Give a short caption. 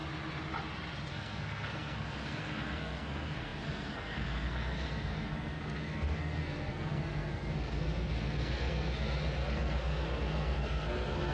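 Night street ambience on a 1985 cassette field recording: a steady low engine hum.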